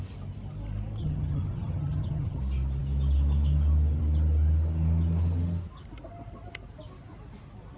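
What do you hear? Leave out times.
Chickens clucking.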